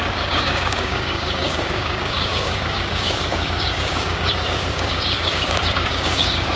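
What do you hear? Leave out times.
Small birds chirping in short, repeated calls over the faint, steady low rumble of a tractor engine.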